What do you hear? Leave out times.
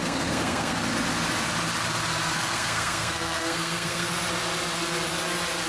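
Quadcopter with DYS D4215 650kv brushless motors and 10-inch props.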